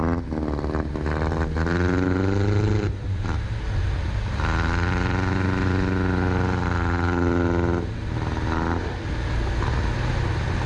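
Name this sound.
car engine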